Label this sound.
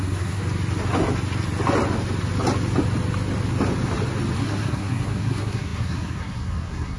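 bulldozer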